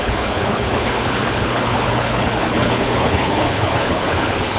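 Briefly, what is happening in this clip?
Steady low hum with an even hiss, the running noise of a kitchen oven on its self-cleaning cycle.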